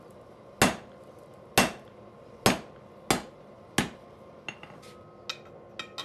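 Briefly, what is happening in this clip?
Hand hammer striking red-hot steel on an anvil, each blow a sharp ringing strike.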